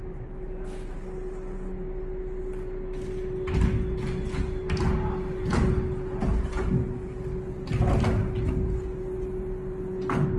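Aluminium quilting frames of a light-box frame changer being pushed along their rails: a rolling, sliding rumble broken by irregular clunks and knocks as the frames move and stop, over a steady hum.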